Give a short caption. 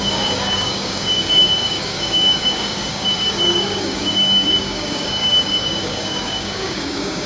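Solar panel production-line machinery running in a factory hall.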